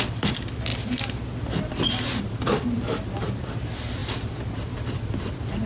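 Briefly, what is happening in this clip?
Mechanical pencil sketching on sketchbook paper.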